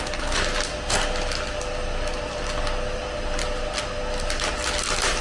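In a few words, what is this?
plastic bag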